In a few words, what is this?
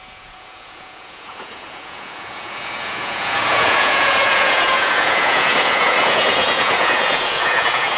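freight train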